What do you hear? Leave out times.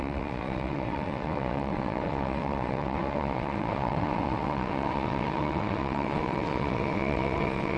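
Alstom Metropolitan C830C metro train in motion, heard from inside the carriage: a steady rumble of wheels on rail with the whine of the traction motors.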